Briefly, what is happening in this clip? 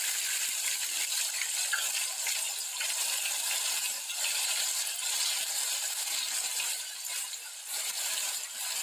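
Urad dal vada batter sizzling and crackling as it deep-fries in hot oil in a kadhai.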